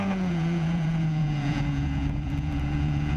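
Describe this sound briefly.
Racing kart engine heard from the onboard camera, revving up along the straights and dropping in pitch as it slows for corners.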